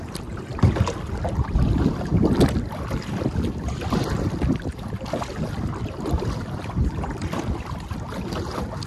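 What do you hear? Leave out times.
Water splashing and lapping around a plastic kayak as it is paddled along, with irregular louder splashes from the paddle strokes.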